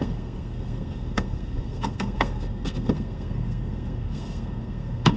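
Several sharp plastic clicks and knocks as the engine cover and rubber air intake hose are fitted back in a Mercedes Sprinter's engine bay, the loudest a bit after five seconds in. A steady low rumble runs underneath.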